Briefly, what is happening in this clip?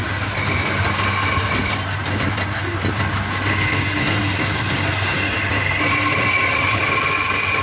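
Wood lathe running with a steady low hum and a whine that drifts slightly in pitch, while a hand-held steel scraping tool cuts into the spinning wooden spindle with a continuous rasping of cutting, swelling and easing as the tool is pressed in.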